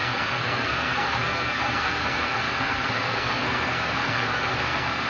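Tormach 15L slant-bed CNC lathe running with its spindle turning at about 300 RPM: a steady, even whirring hiss.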